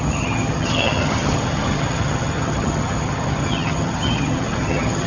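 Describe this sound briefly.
Outdoor summer ambience: a steady high-pitched insect drone, with scattered short chirps and a faint low hum underneath.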